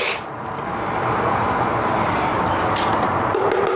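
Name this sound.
cordless drill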